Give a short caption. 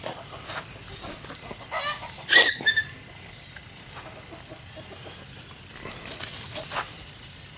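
A chicken gives a quick string of clucks.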